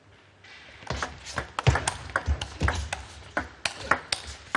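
Table tennis rally: the ball is struck by the paddles and bounces on the table in sharp, irregular clicks, several a second, starting about a second in, with dull low thuds between the hits.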